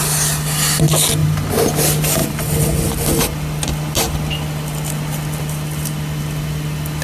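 Handling noises: a loud rub and clatter about half a second in, a few lighter rubs and clicks over the next few seconds, then only a steady low hum.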